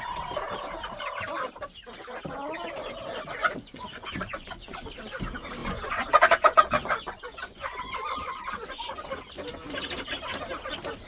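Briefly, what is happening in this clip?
A flock of chickens clucking and calling continuously.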